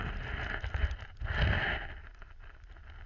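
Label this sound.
wind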